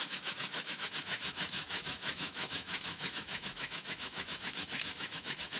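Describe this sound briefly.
Hand-drill friction fire.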